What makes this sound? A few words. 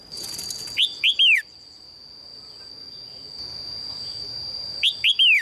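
bulbul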